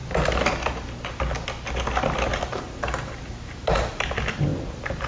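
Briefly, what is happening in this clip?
Typing on a computer keyboard in bursts of rapid keystrokes, with short pauses between runs.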